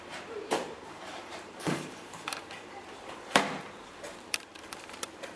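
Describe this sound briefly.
A cardboard shipping box being opened by hand: its flaps pulled and bent back, giving several sharp knocks and cracks of cardboard with smaller rustles between.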